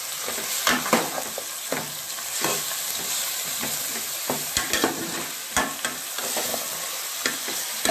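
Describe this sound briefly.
Food sizzling as it fries in oil in a metal pot, with a spoon stirring and scraping against the pot in quick, irregular knocks.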